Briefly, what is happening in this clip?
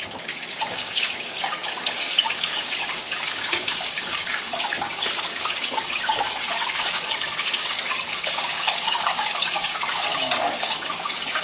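Water running steadily from the kitchen sink's drain pipe into a bucket, splashing.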